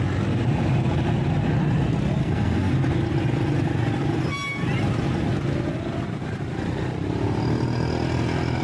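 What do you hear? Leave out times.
Busy street traffic: motorcycle and car engines running close by, rising and falling in pitch now and then, with short horn toots several times over the steady background of crowd voices.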